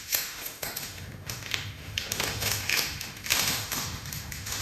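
Small plastic bag crinkling and rustling with irregular crackles and clicks as it is picked and pried open by hand.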